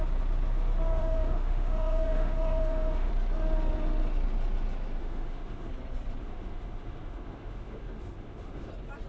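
1929 Leyland Lion bus heard from inside, its engine making a low rumble under a steady whine that breaks on and off. About halfway through, the whine stops and the sound eases off and grows quieter.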